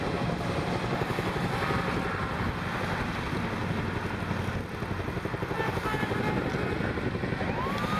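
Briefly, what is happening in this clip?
Interstate traffic noise from passing cars and trucks.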